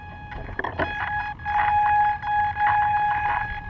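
Radio-controlled model airplane's motor running at low throttle, a steady whine that swells and dips, with handling knocks against the airframe.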